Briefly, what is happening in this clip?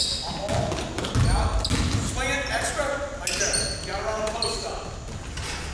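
Basketballs bouncing on a hardwood gym floor and sneakers squeaking as players run a drill, in a large echoing gym.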